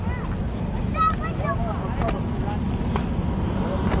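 Steady low rumble of wind on the microphone, with snatches of people's voices talking nearby in the first half and a couple of faint clicks.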